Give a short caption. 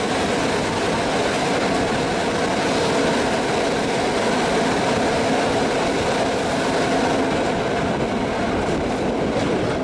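A TLK passenger train running along the line, heard from an open carriage window: the steady rumble of wheels on the rails with some clickety-clack.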